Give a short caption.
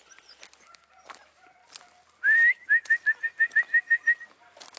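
Podenco puppies yapping and yelping in two short bouts.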